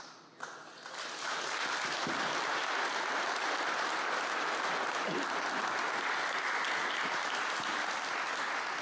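Live audience applauding: the clapping starts about half a second in, quickly builds to a steady level, and tapers off near the end.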